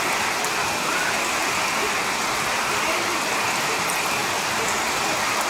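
Steady rain falling on trees, foliage and grass.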